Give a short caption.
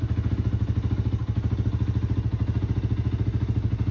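2014 Yamaha YZF-R125's 125cc single-cylinder four-stroke engine idling steadily through an aftermarket Akrapovic exhaust, a deep, even note.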